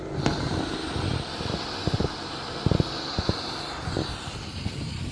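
Air rushing out through the opened valve of a large inflatable whale as it deflates: a steady hiss, with scattered low knocks from the hand working the valve and pressing on the whale's skin.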